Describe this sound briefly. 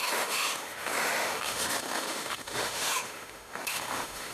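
Crampon-shod mountaineering boots crunching into steep packed snow, one step after another in an irregular rhythm as the climber kicks steps up a snow gully.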